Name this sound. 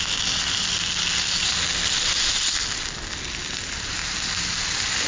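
frying steak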